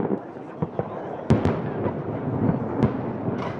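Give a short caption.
Fireworks display.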